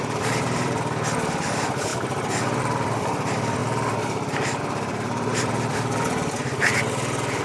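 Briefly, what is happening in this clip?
Royal Enfield single-cylinder motorcycle engine running steadily at low revs on an off-road climb, with a few light knocks over it.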